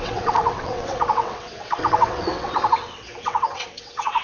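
A bird calling in a steady run of short, repeated calls, about two to three a second, dying away near the end.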